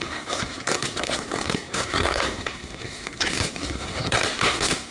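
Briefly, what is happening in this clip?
Scissors cutting through paper in an irregular run of snips, with the paper rustling and crinkling as it is turned.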